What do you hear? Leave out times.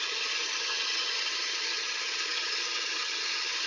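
Handheld gas blowtorch flame burning with a steady, even hiss, heating a rust-seized nut so the rust inside will crack and let it turn.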